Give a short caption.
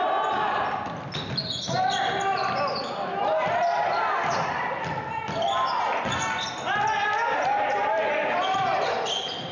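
A basketball being dribbled on a hardwood gym floor during play, with players and spectators shouting and talking throughout, all echoing in the gym.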